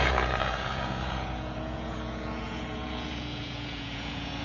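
Electric radio-controlled 3D helicopter flying: its electric motor and spinning rotor blades give a steady whine that sinks slightly in pitch.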